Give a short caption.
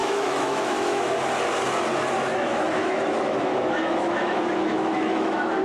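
A pack of Super Stock dirt-track race cars with V8 engines running laps together in a loud, continuous drone. Several engine notes overlap, their pitch rising and falling as the cars go through the turns.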